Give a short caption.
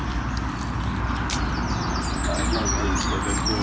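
Footsteps squelching through mud and puddle water on a waterlogged footpath, over a steady low rumble.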